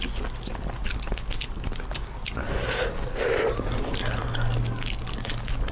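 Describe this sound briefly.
Crunching and crackling as a cooked starfish's stiff, spiny arm is broken open by hand, mixed with chewing. There are many small sharp cracks.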